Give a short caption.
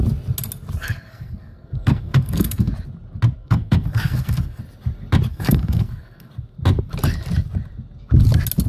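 Hand-tightening of a plastic fuel filter cap on its housing.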